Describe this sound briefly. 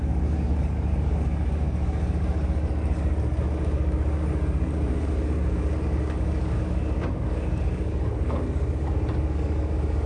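Kobelco SK200 hydraulic excavator's diesel engine running steadily as it digs, with a few sharp knocks scattered through.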